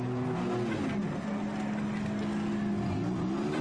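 Engines of demolition derby trucks and minivans running and revving, their pitch rising and falling several times.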